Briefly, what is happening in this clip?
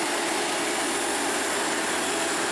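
Heavy buses and trucks climbing a steep hill road, their engines labouring over the tyre and road noise.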